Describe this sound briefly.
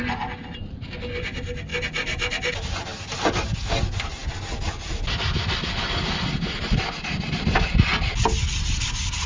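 Red Scotch-Brite scuff pad rubbed back and forth by hand over the painted sheet steel of a BMW E30 engine bay, scuffing the surface to prepare it for primer.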